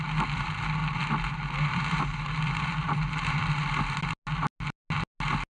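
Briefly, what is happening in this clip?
Car driving on a highway in heavy rain, heard from inside the cabin.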